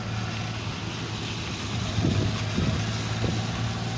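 Car driving along a road, its engine and tyres making a steady low hum. A few brief louder sounds come a little past halfway.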